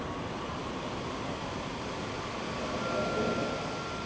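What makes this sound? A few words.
model train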